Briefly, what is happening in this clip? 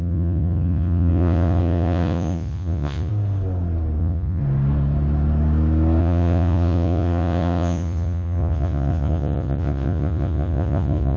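Big-turbo Ford Focus ST on a stratified pop-and-crackle tune, accelerating hard in several pulls with the engine pitch rising and dropping at each shift. Loud exhaust pops and crackles break in between pulls.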